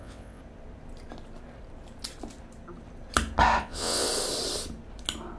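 Close-miked mouth and spoon sounds of eating passion fruit pulp: faint small clicks and chewing, a sharp click about three seconds in, then a loud hiss of sucked-in air lasting about a second, and one more click near the end.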